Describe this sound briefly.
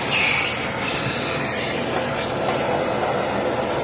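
Philips PowerPro Compact (FC9352/01) 1900 W bagless canister vacuum cleaner running steadily at full suction. Its nozzle is sucking dust and grit out of a sliding-window track.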